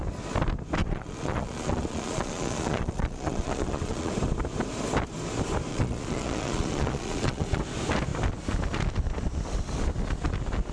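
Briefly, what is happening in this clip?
Wind buffeting the microphone of a camera on a moving motorcycle, a loud, irregular rush mixed with road and traffic noise. It opens with a brief steady tone under a TV-static transition.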